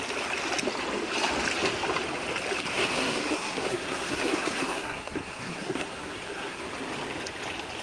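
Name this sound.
running water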